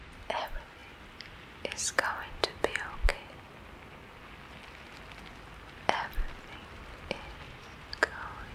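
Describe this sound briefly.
A steady faint hiss, broken by a few short bursts of soft whispering.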